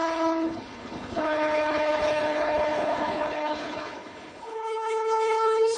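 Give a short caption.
Train horn sounding in separate blasts.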